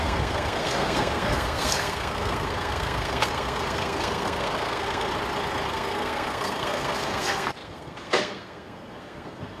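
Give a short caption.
Heavy truck's diesel engine idling steadily.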